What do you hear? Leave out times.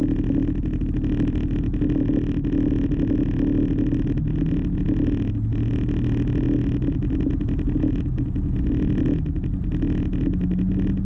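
Yamaha XMAX 300 scooter's single-cylinder engine idling while stopped, as cross-traffic cars pass in front with rising engine notes as they accelerate away.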